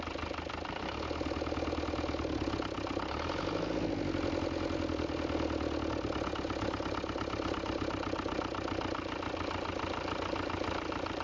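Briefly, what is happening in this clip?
Massey Ferguson 35 tractor's diesel engine idling just after a cold start, with a diesel knock.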